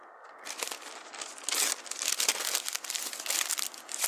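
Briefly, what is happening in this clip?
A sheet of notebook paper being torn and crumpled by hand.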